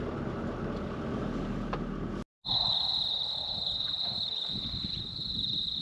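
Vehicle driving noise heard inside the cabin, a steady low rumble, that cuts off suddenly a little over two seconds in. After the cut, insects chirr steadily at a single high pitch.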